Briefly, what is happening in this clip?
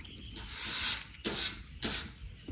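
Baby African elephant snuffling with its trunk close to the microphone.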